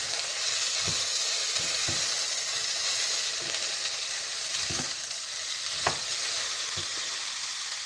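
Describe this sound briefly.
Chopped okra and tomato frying in oil in a pot with a steady sizzle.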